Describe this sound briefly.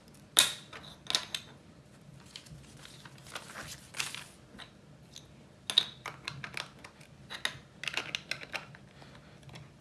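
Plastic Lego bricks clicking and rattling as they are handled on a wooden table and pressed together. The clicks are scattered and irregular, with a few sharper snaps.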